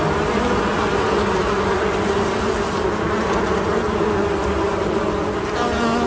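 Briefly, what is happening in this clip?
Many honeybees buzzing together in a steady, dense hum.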